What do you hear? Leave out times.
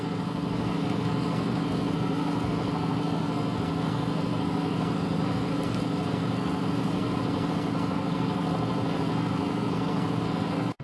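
Steady drone of a running engine with several even, unchanging tones.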